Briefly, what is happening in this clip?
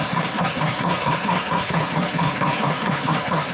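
1967 Kenner Jet Action Easy Wash toy dishwasher running at full speed on faucet water pressure: water jets spray inside the plastic dome and spin the dish rack.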